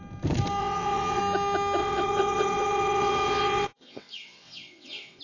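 Car horn sounding in one long, steady blast of about three seconds, then cutting off abruptly.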